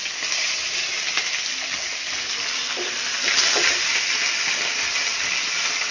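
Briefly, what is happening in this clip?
Whole tilapia frying in hot oil in a pan, a steady sizzle, with a few faint taps as the fish is handled in the pan; the fish is nearly cooked.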